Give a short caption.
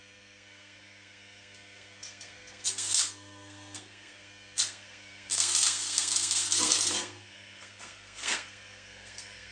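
Electric arc welding.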